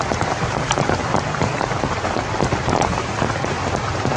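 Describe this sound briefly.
Steady rain falling, with many separate drops landing as sharp ticks.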